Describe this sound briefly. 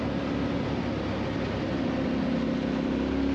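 2018 Triumph Street Scrambler's 900 cc parallel-twin engine running through a Vance & Hines exhaust while riding. The engine note climbs under throttle and falls back a few times as the rider shifts or rolls off.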